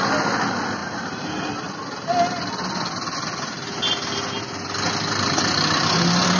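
Street traffic heard from an open cycle rickshaw, with a truck's diesel engine running close alongside and growing louder in the second half. A brief high tone sounds about two seconds in.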